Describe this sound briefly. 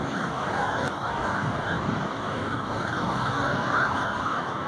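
An emergency vehicle's siren wails over steady road traffic and running vehicle engines.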